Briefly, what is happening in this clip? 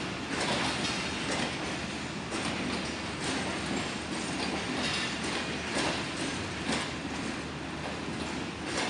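Pakistan Railways express passenger coaches rolling past on the station track, the wheels clicking irregularly over rail joints over a steady rumble.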